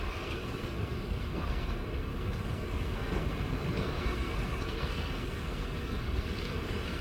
Mexico - Elephant seals ...
San Benitos Oeste Island ... Isla San Benito ... elephant seals mothers and pups loafing on a rocky outcrop ... breaks and handling noises ... Telinga ProDAT 5 to Sony Minidisk ... sunny warm clear morning ... peregrine calls at end ...
28 March, 10:30